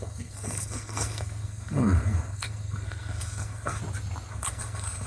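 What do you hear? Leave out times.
A man eating pork and snail with his hands: chewing and wet mouth smacks.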